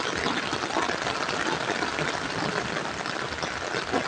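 Heavy rain falling: a steady, dense patter of drops.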